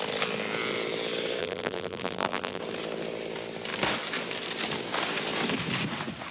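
Chainsaw running steadily under load as it cuts through the trunk of a standing hardwood tree, with a sharp crack about three and a half seconds in as the tree goes over. A lower, steady drone takes over near the end.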